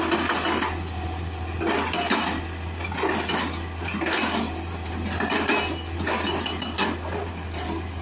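Excavator-mounted hydraulic breaker (rock hammer) pounding rock, its chisel striking in a rapid metallic clatter. It runs in bursts of a second or two with short pauses between, over a steady low hum.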